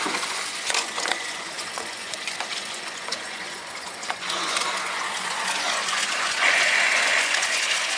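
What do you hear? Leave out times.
Water from a garden hose spray wand jetting and splashing into a gutter as it is rinsed out. The spray comes in surges that swell and ease.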